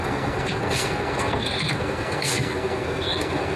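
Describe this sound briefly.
Tatra 8x8 trial truck's diesel engine running steadily as the truck crawls over steep dirt, a low rumble with four short hisses through it.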